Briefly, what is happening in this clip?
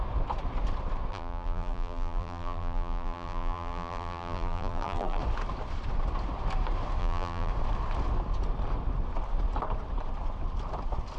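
Suzuki Jimny driving: steady engine and tyre noise with a low rumble, dotted with frequent small knocks and rattles.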